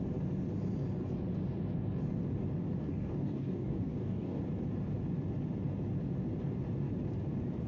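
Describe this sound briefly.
Steady drone of jet-airliner cabin noise heard from a window seat: engine and airflow rumble, mostly low, with faint steady tones over it, while the aircraft descends toward landing.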